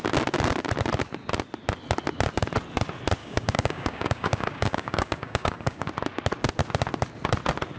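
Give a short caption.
Fireworks display: a dense, unbroken barrage of aerial shell bursts and crackling.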